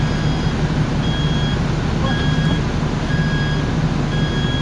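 Construction machine's back-up alarm beeping about once a second, each beep about half a second long, over the steady low running of a diesel engine.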